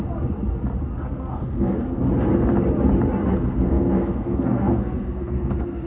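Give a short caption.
JR Yokohama Line electric commuter train running into a station, heard from inside the driver's cab.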